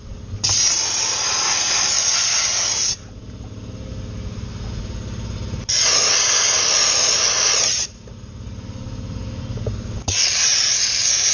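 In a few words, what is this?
dry ice blaster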